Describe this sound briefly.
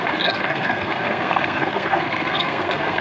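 Water trickling and splashing steadily, like a small stream.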